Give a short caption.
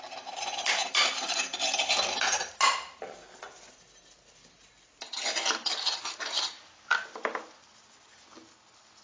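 Rusty hatchet head being scrubbed in a stainless steel sink, with loosened rust being cleaned off after electrolysis.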